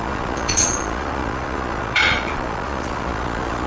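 Two light clinks of kitchen utensils, a spoon and a small glass oil jar being handled and set down by the claypot: one about three-quarters of a second in and a second, sharper one just after two seconds, each ringing briefly.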